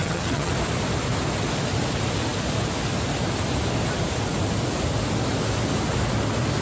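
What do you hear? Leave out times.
Man-made waterfall and the stream running below it: a steady rush of falling and flowing water.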